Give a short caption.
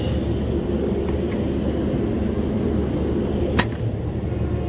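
Sharp metallic clinks of a spanner striking a locomotive sander's steel box and nozzle.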